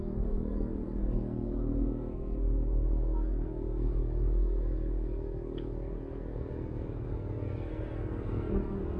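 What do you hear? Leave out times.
A motor engine running steadily with a low drone that wavers a little in pitch.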